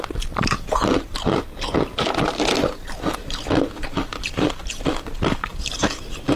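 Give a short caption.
Hard ice being bitten and chewed close to the microphone: a quick, uneven string of sharp crunches.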